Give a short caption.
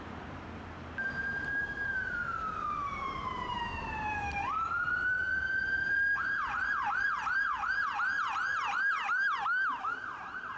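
A steady rumbling background noise.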